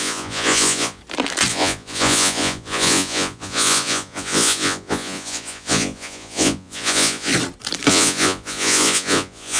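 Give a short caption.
Hands squeezing, pressing and kneading white slime, making rapid sticky crackling and popping clicks as air pockets burst.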